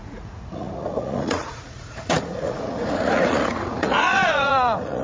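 Skateboard wheels rolling on a concrete skatepark bowl, with sharp clacks of the board striking the concrete, the loudest about two seconds in. Near the end a wavering tone falls in pitch, and then the sound cuts off suddenly.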